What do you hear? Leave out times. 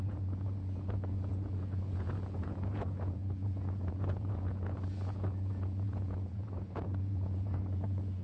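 Cruise boat's engine running with a steady low drone, with wind buffeting the microphone in irregular gusts.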